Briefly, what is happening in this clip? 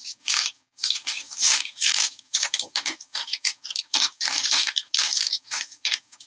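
Wrapped trading-card packs crinkling and rustling as stacks of them are handled and sorted by hand, in an irregular run of short crinkles.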